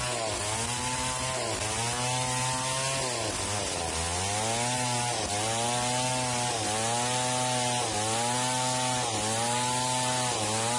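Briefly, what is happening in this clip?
Large two-stroke chainsaw cutting lengthwise through a freshly milled wooden plank.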